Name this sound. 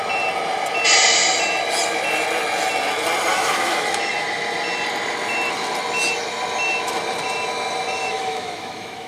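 RC truck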